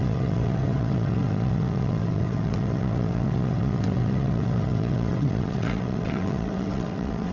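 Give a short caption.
Steady hum of an industrial sewing machine's motor running idle, with no stitching. A few soft rustles and light clicks come from fabric and pins being handled.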